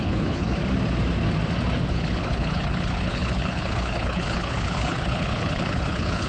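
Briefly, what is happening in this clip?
Diesel bus engine idling steadily with a low hum, mixed with the engines of cars driving slowly past.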